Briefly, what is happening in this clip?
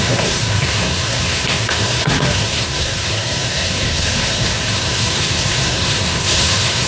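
Pork spare ribs sizzling in oil in a nonstick wok as they are stirred with a wooden spatula.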